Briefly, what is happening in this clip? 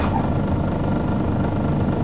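Scania L94UB city bus's diesel engine running steadily as it drives slowly, heard from inside the passenger cabin, with a few sharp clicks of interior rattle.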